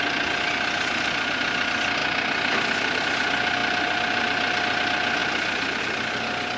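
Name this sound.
grain auger, tractor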